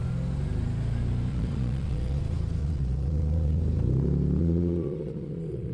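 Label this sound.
car engine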